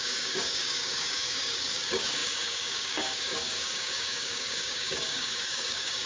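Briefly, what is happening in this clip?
Masala sizzling steadily in a pressure cooker as cubes of bottle gourd are dropped into it by hand, with a few faint taps as pieces land.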